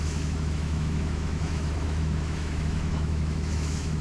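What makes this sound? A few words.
boat engine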